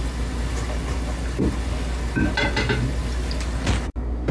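Hot oil sizzling in a steel pot. A few sharp metal clinks, a wire strainer knocking against the pot and plate, come in the middle, and the sizzle cuts off suddenly near the end.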